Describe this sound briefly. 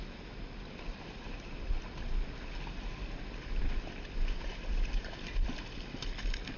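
Muffled low rumbling from wind and river water on a GoPro's microphone, with frequent irregular bumps as the angler wades downstream through the current.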